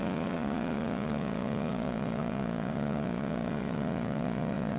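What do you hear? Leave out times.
An engine running steadily at idle, a low even hum that holds at one pitch.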